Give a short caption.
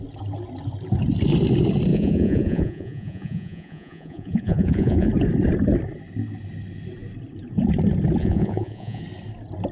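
Scuba regulator breathing underwater.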